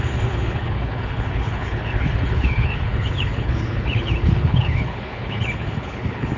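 Low, uneven rumble of wind on the microphone, with a handful of short, quick bird chirps in the middle.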